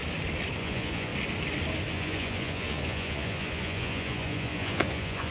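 Steady rain falling on a tiled rooftop terrace, an even hiss without let-up, with a single sharp tap about five seconds in.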